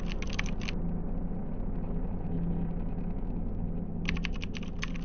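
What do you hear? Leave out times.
Two bursts of rapid typing clicks over a low, steady rumbling drone.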